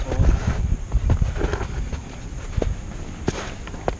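Footsteps on a snowfield: irregular, uneven steps with soft thumps and a few sharp scuffs. They are busiest in the first second and quieter afterwards, with a faint voice briefly near the start.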